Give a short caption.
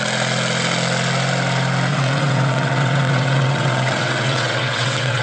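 Pulling tractor engine running as a steady low drone that shifts in pitch.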